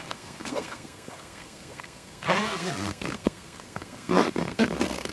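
A zipper being pulled in two long rasps, after some soft rustling.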